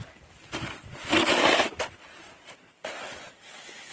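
Snow crunching underfoot in deep, packed drifts: a few rough scrunches, the loudest about a second in.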